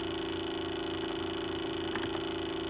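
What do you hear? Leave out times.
Steady electrical hum with a few faint ticks from hands handling a CD box set.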